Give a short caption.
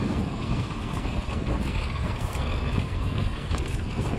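Wind buffeting a GoPro's microphone as a mountain bike descends a rough dirt singletrack at speed, with the steady rumble of the tyres on dirt and a running clatter of sharp clicks and rattles as the bike shakes over brake bumps.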